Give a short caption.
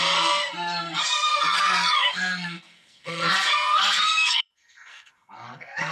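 Domestic white geese honking in four runs of short, rapid honks with brief pauses between.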